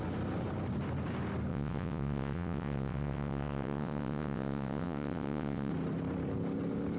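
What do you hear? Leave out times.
Royal Enfield 650 parallel-twin motorcycle engine running under way. Its pitch climbs and drops back again and again with throttle and gear changes.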